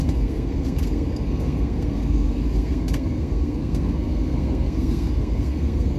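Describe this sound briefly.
Cabin noise inside an Airbus A321 on approach.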